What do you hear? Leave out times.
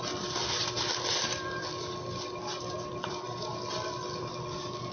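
Plastic packaging rustling and crinkling as items are unwrapped and handled.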